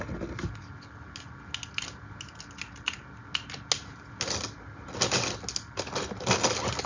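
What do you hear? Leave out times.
Felt-tip marker writing on lined notebook paper on a hard table.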